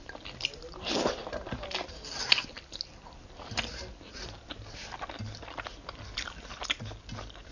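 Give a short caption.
Close-up eating sounds of rice being chewed with irregular wet smacks and clicks. Fingers gather the last grains from a stainless steel plate.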